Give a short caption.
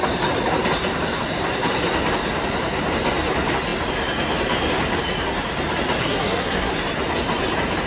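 R188 subway train on the 7 line approaching the station, its steel wheels clattering over the rails.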